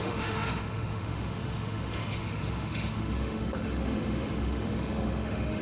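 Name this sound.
bus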